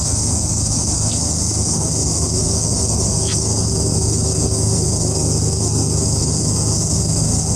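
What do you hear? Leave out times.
Steady high-pitched chorus of insects, with a few faint short chirps and ticks over it.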